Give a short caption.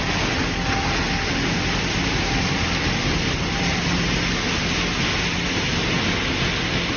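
Flash flood of muddy water carrying rocks and debris, a steady loud rushing noise.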